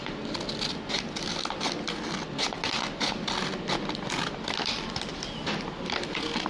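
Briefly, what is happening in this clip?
Handmade paper blind bag crinkling and crackling as it is handled and turned.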